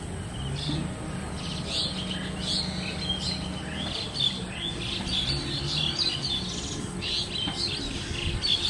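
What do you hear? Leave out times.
Birds chirping and calling, many short high chirps in quick, irregular runs throughout, over a steady thin high-pitched tone.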